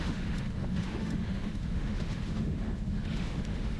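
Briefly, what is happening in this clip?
Downhill mountain bike ridden fast down a dirt and leaf-litter trail, heard from a chest-mounted camera. Heavy wind rumble buffets the microphone, over tyres rolling on the dirt and leaves and the bike rattling over bumps.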